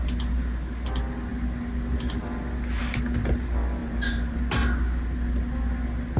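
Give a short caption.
Typing on a laptop keyboard: irregular key clicks over a steady low hum.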